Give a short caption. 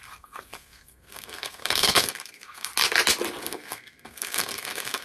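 A mail-order package being torn open by hand.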